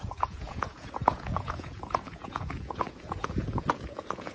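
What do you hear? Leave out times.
Horse's hooves clip-clopping at a walk on a packed dirt track, a steady run of hoof strikes heard from the saddle.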